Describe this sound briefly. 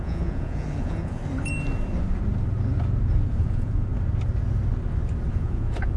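Inside the cab of a Scania lorry driving slowly, the diesel engine rumbles steadily and low.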